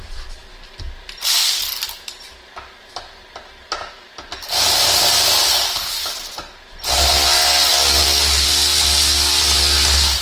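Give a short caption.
A cordless electric ratchet runs while clamps on the engine's air intake piping are loosened. Light clicks of tool on metal come first.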